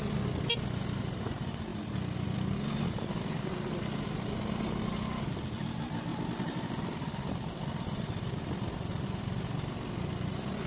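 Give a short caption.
Motor scooter riding along at a steady speed, its engine and the road noise running evenly throughout.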